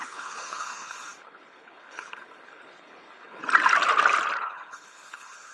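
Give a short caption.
Scuba diver breathing through a regulator underwater.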